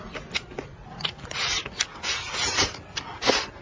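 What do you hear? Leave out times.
Close-miked eating: a steady run of wet chewing clicks and chopsticks tapping a bowl.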